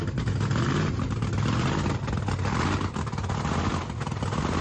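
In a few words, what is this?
car engine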